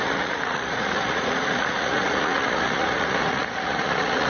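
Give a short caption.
New Holland 7630 tractor's diesel engine running steadily while powering a Lavrale articulated side-arm mower that cuts roadside brush and grass. It grows louder as the tractor comes closer, with a few brief dips in level.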